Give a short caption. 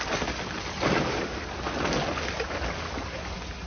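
Pond water splashing and trickling against a steady wash of water noise as hands work koi bags and a floating basket in the pond.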